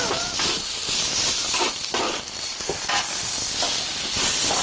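Yakisoba noodles sizzling on a hot griddle plate over a charcoal kettle grill as they are stirred and turned with a spatula, with a few sharp clicks of the spatula against the plate.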